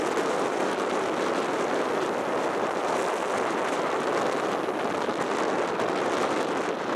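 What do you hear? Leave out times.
Heavy ocean swell breaking and washing over a rocky foreshore in a continuous, steady rush of surf.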